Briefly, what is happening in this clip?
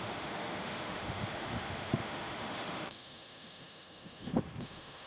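Homemade IGBT electro-fishing inverter running under a load of heater lamps, with a steady hiss.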